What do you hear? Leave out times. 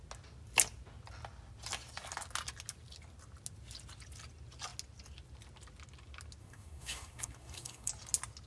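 Clear slime packed with polymer clay sprinkles being squeezed, folded and stretched by hand, giving irregular crackling, popping and crunching.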